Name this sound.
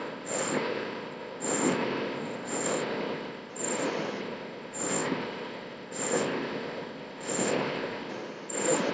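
insect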